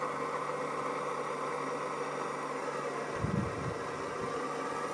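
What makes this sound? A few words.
power tilt motor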